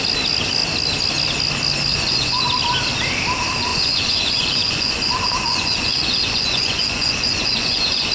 TaoMi Lane, Puli Township - Morning, mountain road
Early morning, Bird calls, Frogs sound, Sound of insects, Chicken sounds
Zoom H2n MS+XY
Nantou County, Puli Township, 桃米巷11號, 30 April 2015